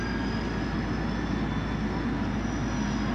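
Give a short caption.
A grain train hauled by G class and 81 class diesel-electric locomotives approaching, its rumble growing steadily louder as it draws near.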